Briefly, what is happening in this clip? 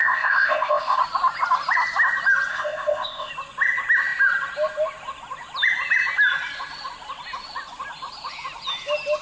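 Chirping, bird-like animal calls.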